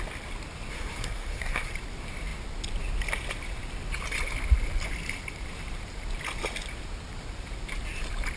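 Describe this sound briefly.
Double-bladed kayak paddle dipping and pulling through calm river water, with irregular drips and small splashes over a low rumble, picked up by a camera mounted on the kayak.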